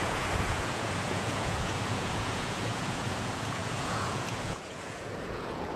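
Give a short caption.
Creek water rushing over a small waterfall and limestone ledges.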